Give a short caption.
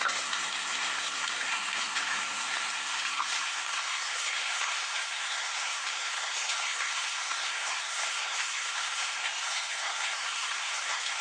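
Nature-sound recording of running water: a trickle with many small drips and splashes.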